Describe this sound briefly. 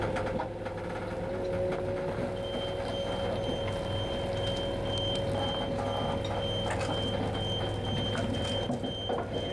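Forklift engine running, its pitch shifting up and down, while the boat trolley's hydraulics are lowered and the trolley is towed off.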